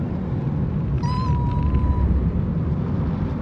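Automatic car wash heard from inside the car: a steady low rumble of water spray and wash machinery against the car. About a second in, one high-pitched squeal is held for about a second.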